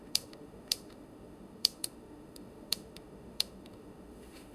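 Push buttons on a JYETech DSO 062 oscilloscope board clicking as they are pressed about six times at uneven intervals over the first four seconds, stepping the trigger level up and down.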